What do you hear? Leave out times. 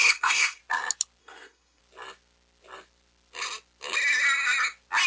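Warthog grunting.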